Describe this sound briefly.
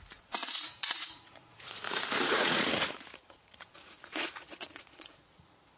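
Russian coins tipped from a plastic canister into an empty galvanized steel bucket, clinking and rattling onto its metal bottom in irregular bursts with quieter gaps between.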